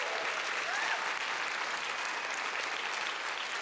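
Large audience clapping steadily, with a short rising cheer from one or two voices about a second in.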